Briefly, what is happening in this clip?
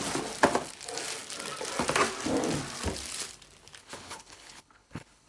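Plastic wrapping and cardboard packaging rustling and crinkling in irregular handfuls as a new air fryer oven is unpacked.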